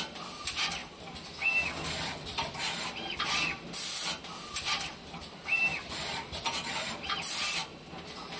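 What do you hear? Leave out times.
Automatic wire soldering machine running through its cycle: repeated short hisses of air from its pneumatic heads over a steady machine hum.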